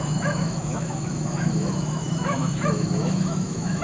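Hunting dogs barking and yelping in short, repeated calls, over a steady high-pitched drone.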